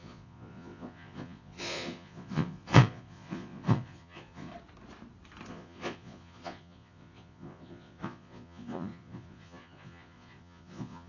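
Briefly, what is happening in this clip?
Knocks, clicks and rustling as a dust bag is fitted back into an Electrolux 725 vacuum cleaner.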